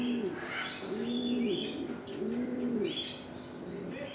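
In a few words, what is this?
pigeon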